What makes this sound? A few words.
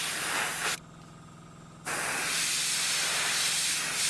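airbrush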